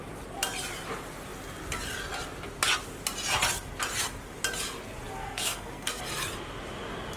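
A spatula stirring thick chicken curry in an iron kadai: a series of scraping strokes against the pan from about half a second in until near the end, the loudest in the middle, over a low steady sizzle from the pan.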